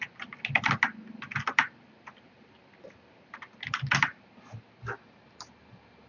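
Typing on a computer keyboard, with quick runs of keystrokes in the first two seconds and again around four seconds in, then a few single clicks.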